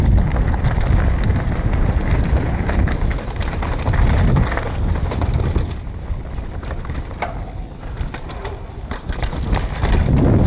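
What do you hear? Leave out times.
Mountain bike descending a rocky dirt and gravel trail: tyres crunching over loose stones and the bike rattling over bumps, with wind buffeting the camera microphone.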